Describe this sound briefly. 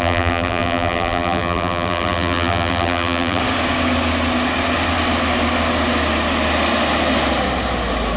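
Leitner LH500 snowcat's MAN D2866 diesel working under load as the tracked machine drives over and packs chopped maize silage. It is a steady, loud engine drone whose pitch drifts up and down a little as the load changes.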